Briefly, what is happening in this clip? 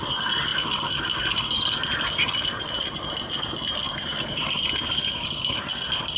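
A steady high-pitched insect drone.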